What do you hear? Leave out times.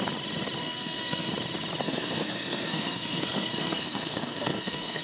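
Small radio-controlled helicopter's motor and rotors running steadily with a loud high whine, heard from the camera on board.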